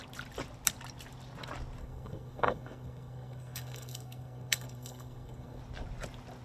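Scattered light knocks and clicks of a fillet knife and fish being handled on a fish-cleaning table, over a steady low hum. The sharpest knocks come about half a second in, near the middle, and again a little later.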